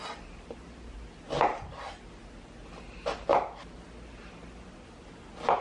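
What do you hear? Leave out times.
Kitchen knife chopping on a wooden cutting board.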